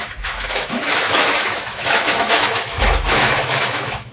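Plastic wrapper of a Maggi instant-noodle packet crinkling and rustling in quick, irregular crackles as it is handled and opened.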